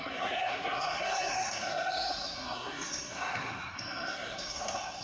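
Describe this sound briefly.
Basketball being dribbled on a hardwood gym floor, with players, coaches and spectators calling and shouting in the gymnasium.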